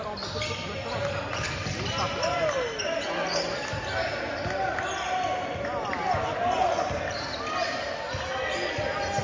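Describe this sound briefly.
A basketball dribbled and bouncing on a gym's hardwood court, with the voices of players and spectators around it, in a large indoor gym.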